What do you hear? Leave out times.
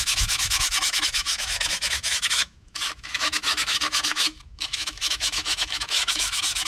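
Scraping and rubbing with a hand tool on the cast-iron water pump mounting face of an International Harvester 533's three-cylinder engine, cleaning the surface for the new pump.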